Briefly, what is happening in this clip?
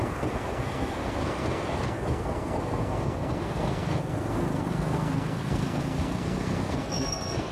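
Passenger train coaches rolling past at close range: a steady rumble of wheels on rail with dense, rapid clicking over the rail joints.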